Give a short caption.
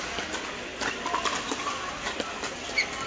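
Pickleball paddles hitting the hard plastic ball during a rally: a string of sharp pops at irregular spacing, several of them loud, with more distant hits from neighbouring courts.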